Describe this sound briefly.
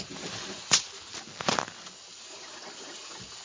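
Steady hissing background noise with a few sharp knocks and clicks: fish being handled in a cooler box.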